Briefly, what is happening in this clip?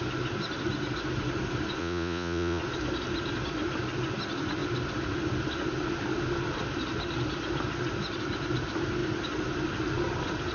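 Voron V2.4 3D printer running a fast print: a steady whir of its cooling fans under the busy, shifting hum of stepper motors driving the toolhead back and forth.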